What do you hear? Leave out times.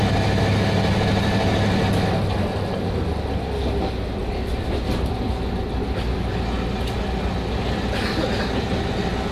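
Diesel railcar's DMH17C eight-cylinder diesel engine running under power with a steady low drone.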